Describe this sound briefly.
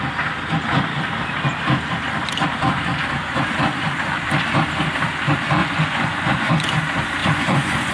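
Victorian Railways D3-class steam locomotive working a passenger train, its exhaust beating in a steady rhythm that grows louder as it approaches.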